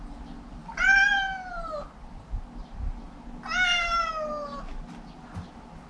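Domestic cat meowing twice, each meow about a second long and falling in pitch. It is begging to have the door opened.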